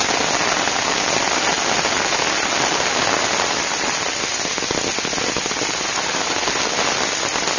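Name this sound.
rain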